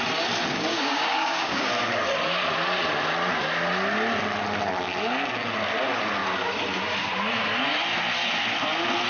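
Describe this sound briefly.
Drift car's engine revving hard, its pitch rising and falling in quick repeated waves as the throttle is worked through the slides, over a constant screech of spinning, sliding tyres.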